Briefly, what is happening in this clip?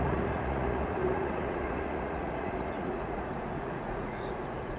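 Container freight train passing on the line, a steady whine over its running noise.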